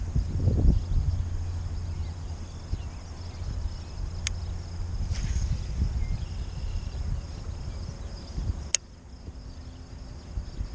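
Wind rumbling on the microphone over a steady faint high hum of insects, with a few sharp ticks; the rumble drops away near the end.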